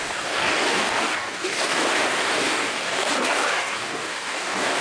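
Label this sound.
lake waves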